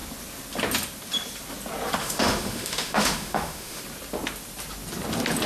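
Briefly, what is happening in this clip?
A few sharp knocks and footsteps on a stage floor as people move about in the dark.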